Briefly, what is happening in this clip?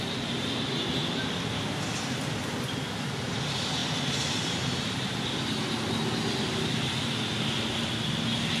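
A steady high-pitched whine over an outdoor hiss, with a macaque gnawing and tearing at the fibrous husk of a coconut.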